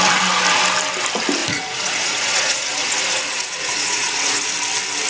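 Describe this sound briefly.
2011 Gerber Avalanche 1.28 gpf toilet flushing, heard close over the open tank.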